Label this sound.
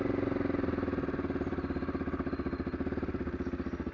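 motorcycle engine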